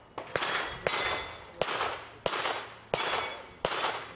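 Handgun shots striking steel targets, about seven in an even string roughly two-thirds of a second apart, each shot followed by the ring of the hit steel plate.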